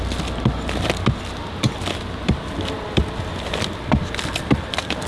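A hand tool chopping into a clay bank, digging out soil: sharp separate strikes roughly every half second to a second.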